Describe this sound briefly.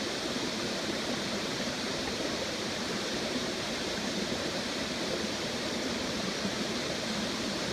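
Shallow forest stream splashing down small cascades over rocks and mossy fallen logs: a steady, even rush of water.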